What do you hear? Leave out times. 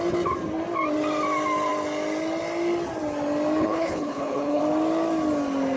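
VW Golf Mk3 engine held at high revs in a burnout, with its tyres spinning and squealing.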